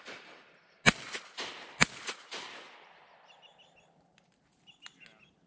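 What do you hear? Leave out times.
A duck hunter's shotgun fired several times in quick succession.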